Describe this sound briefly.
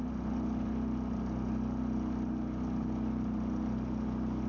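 Small boat's outboard motor running steadily at low cruising speed as the boat moves along.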